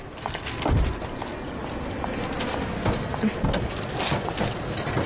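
A dull thump about a second in, followed by scattered light taps and knocks over a low background hum.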